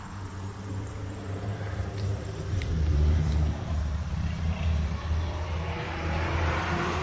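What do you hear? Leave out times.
Road traffic.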